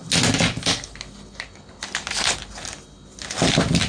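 Plastic acrylic paint markers clicking and clacking against each other as they are handled and gathered up. There are a few clusters of clicks: one shortly after the start, a couple about halfway and another near the end.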